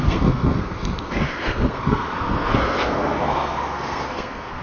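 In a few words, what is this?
car traffic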